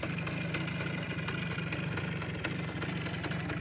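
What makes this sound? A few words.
motorcycle engine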